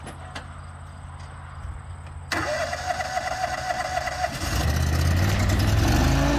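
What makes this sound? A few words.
riding mower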